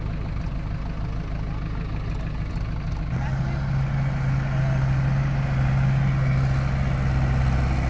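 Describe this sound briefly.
Mahindra 475 tractor's diesel engine running at a steady pitch as it drives along a dug trench pulling a trailer.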